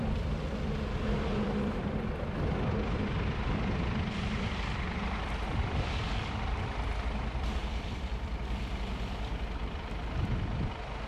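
A road vehicle driving at speed, with a steady rush of engine, tyre and wind noise.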